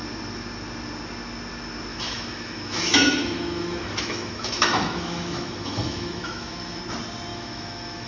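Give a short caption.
Engel ES 330/80 HL Victory 80-tonne tie-bar-less hydraulic injection moulding machine running in production: a steady mechanical hum.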